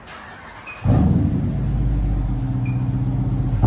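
Dodge Durango R/T's 5.7 L Hemi V8 starts up about a second in and runs at a steady fast idle, through an exhaust with Vibrant resonators in place of the factory suitcase muffler, an X-pipe and the rear resonators deleted. There is a brief sharp noise near the end.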